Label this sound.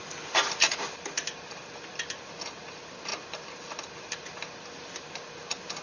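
nut driver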